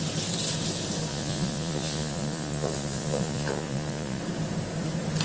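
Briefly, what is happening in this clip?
Grated paneer frying in a non-stick pan, a soft sizzle, while a wooden spoon stirs and scrapes through it with a few light taps, over a steady low hum.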